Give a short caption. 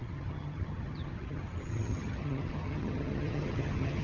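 Outdoor background.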